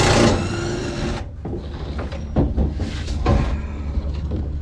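Cordless drill driving a screw into the sheet-steel side piece of a farm wagon. The drill runs steadily and stops about one and a half seconds in. After that come scattered knocks and taps of hands and parts on the metal, over a steady low hum.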